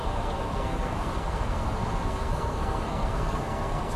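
A motor vehicle's engine runs steadily close by, a low, even sound that does not change.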